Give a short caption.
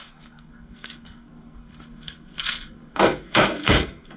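Hard plastic clicks and clacks from a gold toy submachine gun being handled.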